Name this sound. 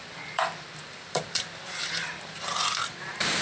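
crow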